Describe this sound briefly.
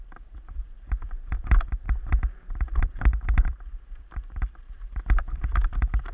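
Mountain bike jolting over a rocky, rooty forest singletrack, heard through a bike-mounted GoPro Hero 3: a constant run of irregular knocks and rattles over a deep rumble.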